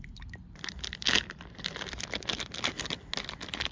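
Close rustling and crinkling handling noise, a dense run of light crackles starting about a second in.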